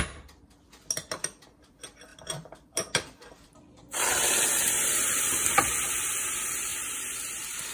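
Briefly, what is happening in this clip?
A metal fork clinking and scraping in a small ceramic bowl as a sauce is mixed.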